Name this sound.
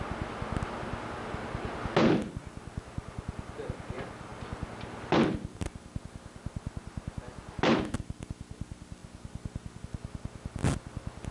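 striking pad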